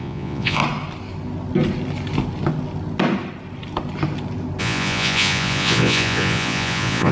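A metal utensil knocking several times against a stainless steel pot while mashed potatoes are stirred. A steady hiss comes in about halfway, and there is a clatter near the end.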